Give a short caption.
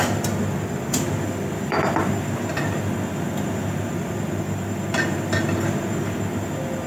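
Kitchenware clattering as pans and utensils are handled on a gas stovetop.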